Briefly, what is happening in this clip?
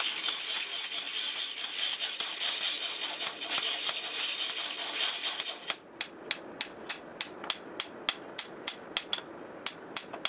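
A charcoal forge fire with forced air gives a steady rushing noise.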